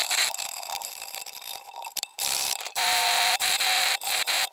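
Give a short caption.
Flat steel file scraping white plastic fretboard binding flush with the fretboard edge, in rapid back-and-forth strokes with a few brief pauses.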